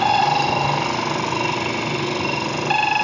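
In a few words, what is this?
milling machine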